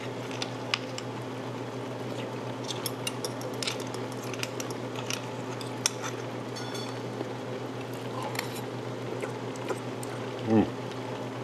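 A fork clicking and scraping against a ceramic bowl of linguine and clams as pasta is twirled: scattered light clinks over a steady low hum. A short "mm" comes near the end.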